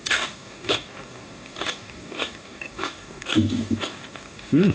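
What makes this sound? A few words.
chewing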